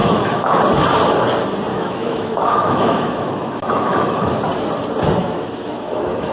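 Bowling alley din: bowling balls rolling down the lanes and pins crashing, with several sudden thuds and clatters.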